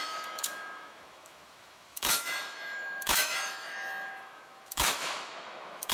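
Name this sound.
revolver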